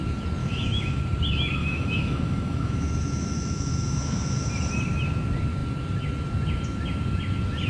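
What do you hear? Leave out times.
Wild songbirds singing.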